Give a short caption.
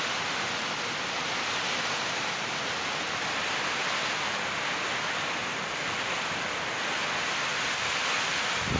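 Heavy typhoon rain pouring down steadily, a loud even hiss of rain on the street and roofs.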